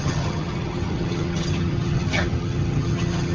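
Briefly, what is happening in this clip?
Putzmeister TK70 trailer concrete pump's engine running steadily, a constant drone.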